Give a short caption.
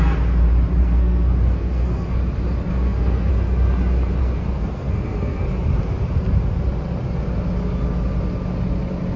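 Excavator's diesel engine running steadily, its pitch drifting a little as the hydraulics work.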